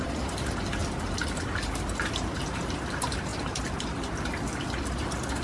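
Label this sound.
rain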